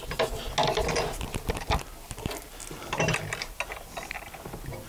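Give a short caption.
Irregular metallic clicks, clinks and knocks of a mobile base kit's steel corner bracket and its bolts being handled, threaded in and tightened with a hand tool.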